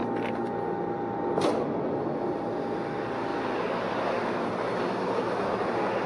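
Jet airliner in flight: a steady rushing roar of jet engines and air that starts about two seconds in, right after a short sharp hit. Before it, steady humming tones with a few light clicks.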